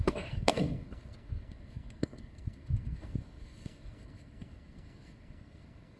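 A cricket ball in a practice net: two sharp knocks less than half a second apart, the ball pitching on the artificial turf and striking again, then a lighter knock about two seconds in.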